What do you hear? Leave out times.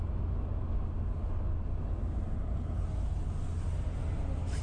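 A car driving along the road: a steady low rumble of engine and road noise that holds unchanged throughout.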